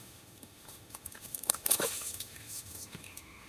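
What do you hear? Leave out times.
Fish tangled in a nylon cast net being handled on wet mud.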